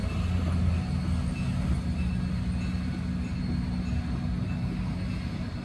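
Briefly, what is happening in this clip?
A train running.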